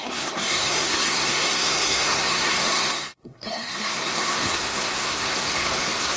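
Cordless drill pre-drilling pilot holes for mounting screws in a wall. It makes two runs of about four seconds each, with a short stop between them. The motor whirs up in pitch at the start of each run, then runs steadily.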